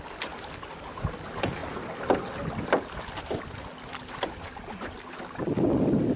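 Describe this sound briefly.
Scattered light clicks and knocks from handling a rod and baitcasting reel aboard a small fishing boat.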